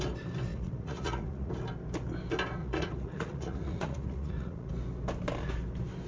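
Fries being handled on a perforated metal pan: irregular light clicks and taps over a steady low hum.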